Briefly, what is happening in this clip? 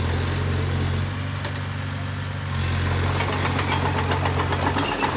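Bulldozer's diesel engine running steadily with a low drone, growing louder and easing off several times.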